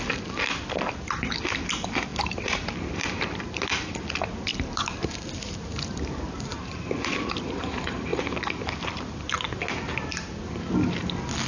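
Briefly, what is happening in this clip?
Close-miked eating sounds: biting into and chewing a large strawberry and chocolate cream cake, with frequent sharp wet mouth clicks and smacks.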